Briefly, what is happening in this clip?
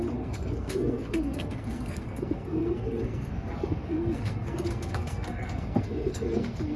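Racing pigeons cooing in their loft, a string of low, wavering coos following one another.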